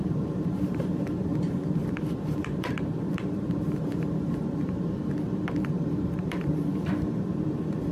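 Scattered light clicks and taps of fingers and fingernails against a ceramic bowl as polymer clay is pressed and smoothed into it, over a steady low hum.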